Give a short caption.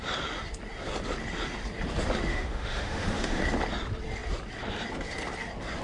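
Mountain bike descending a steep, loose dirt trail: tyres rolling and sliding over dirt and roots, with the chain and frame rattling and occasional sharp knocks over bumps, and wind rushing over the microphone.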